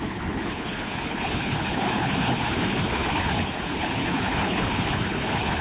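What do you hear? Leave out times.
River rapids rushing over rocks, a loud steady hiss of white water.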